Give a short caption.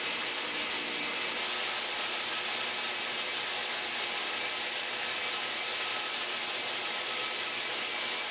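Reliant 6x48-inch belt sander running together with a shop vacuum on its dust port, while a fretboard in a radius-sanding jig is worked against the 80-grit belt. The machines make a steady hiss with a constant mix of motor tones.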